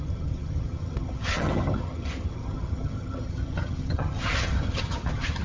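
A few scattered knocks and clunks from handling an outboard lower unit gearcase as it is picked up for reinstallation, the sharpest about one and a half seconds in, over a steady low hum.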